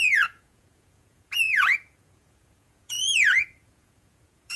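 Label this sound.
parakeet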